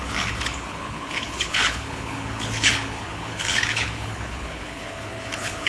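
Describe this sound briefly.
A baby moving on a foam play mat and pressing its hands against a leather sofa: scattered short scuffs and pats.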